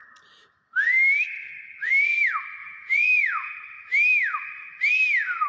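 Nias hill myna whistling: five loud, clear whistles, each rising and then sliding down, about one a second, starting about half a second in, each ringing on briefly after it.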